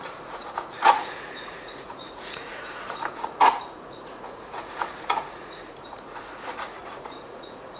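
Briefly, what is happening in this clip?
Kitchen knife chopping tomatoes on a cutting board.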